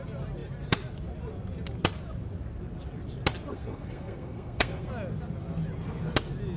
Pl. du Peuple, Saint-Étienne, France - St-Etienne (42000)
St-Etienne (42000)
Manifestation des "Gilets Jaunes"
Auvergne-Rhône-Alpes, France métropolitaine, France, 8 December 2018, 14:00